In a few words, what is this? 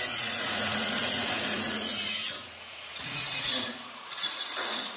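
angle grinder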